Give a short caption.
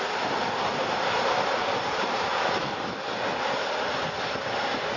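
Jet engines of an Airbus A319 (CFM56 turbofans) running as the airliner taxis.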